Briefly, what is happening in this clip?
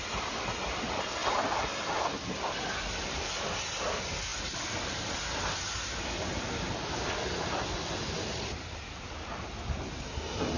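High-pressure washer jet spraying water against a truck's canvas tarpaulin cover and body: a loud, steady hiss of spray and splashing that shifts in tone as the wand moves across the surface.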